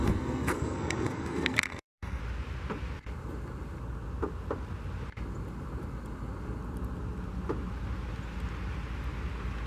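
Steady low rumble of vehicle noise, broken by a brief silent gap about two seconds in.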